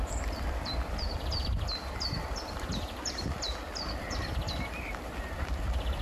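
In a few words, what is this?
bird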